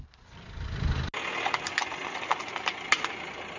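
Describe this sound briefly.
A car tyre rolling over and crushing things on asphalt.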